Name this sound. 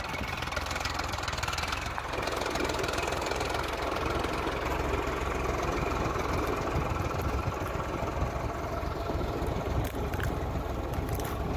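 tractor engine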